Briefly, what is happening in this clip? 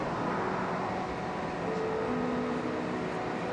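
Steady jet engine noise of a Boeing 787-9 climbing out after takeoff, slowly fading as the airliner moves away.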